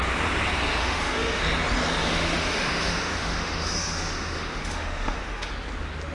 ulica heroja Tomšiča, maribor, slovenija - swifts, walkers
summer evening, swifts, walkers, steps, spoken words ....